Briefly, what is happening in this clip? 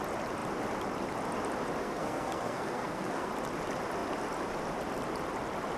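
Shallow rocky river running over stones and around boulders: a steady rushing, babbling flow of water.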